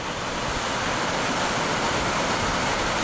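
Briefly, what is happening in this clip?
Steady rushing roar of the Falls of Measach, water plunging into a deep rock gorge, with wind buffeting the microphone now and then.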